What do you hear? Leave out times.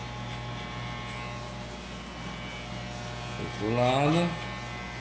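Corded electric hair clipper with a number 1 guard running with a steady hum while it cuts short hair low on the back and sides of the head.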